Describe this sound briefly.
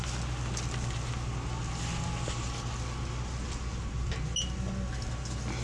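Flatbed cake-feeder truck's engine idling, a steady low hum.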